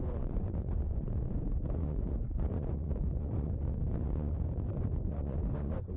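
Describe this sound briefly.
Wind buffeting the microphone on a small boat in choppy open water.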